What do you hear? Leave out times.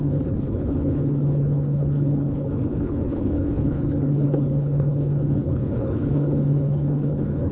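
LET L-410's twin turboprop engines and propellers droning steadily in flight, heard from inside the cockpit.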